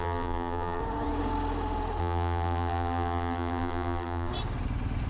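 Motorcycle engine running at cruising speed with a deep low rumble and wind rush on the bike-mounted camera's microphone. The engine note eases slightly lower, then turns quieter about three and a half seconds in. Near the end come a few faint calls from wild turkeys on the road.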